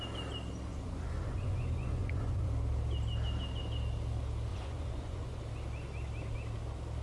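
A songbird singing: about five short runs of quick, high chirped notes, a second or two apart, over a low steady rumble.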